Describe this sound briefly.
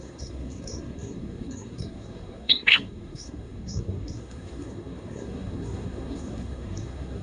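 Red-whiskered bulbuls at the nest: six sharp, downward-sweeping chirps, several in quick pairs, over a steady run of faint high twittering.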